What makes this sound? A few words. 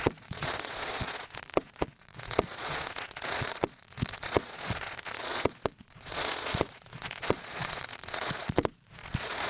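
fireworks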